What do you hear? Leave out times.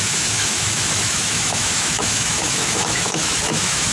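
Scattered light clicks and taps of screws being set and turned in with a long screwdriver on a motorcycle's plastic air filter cover, over a steady hiss.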